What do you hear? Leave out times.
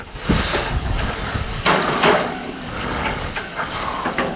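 Steel mesh construction fence panels clanking and rattling as they are gripped and climbed, with scuffs of shoes. Several sharp knocks are spread through.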